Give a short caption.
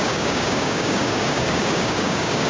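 River in flood surging through rapids over the falls.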